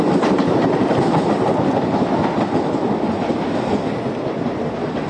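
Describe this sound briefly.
Train running, a steady rumble and clatter of wheels on rail.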